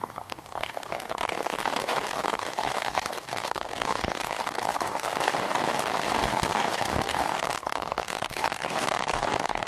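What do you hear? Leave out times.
Waterfall water crashing onto rocks, with spray pattering close by as a dense crackly splashing.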